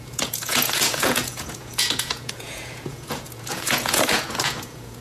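Tarot deck being shuffled by hand, the cards tapping and slapping together in three short runs of quick clicks with brief pauses between.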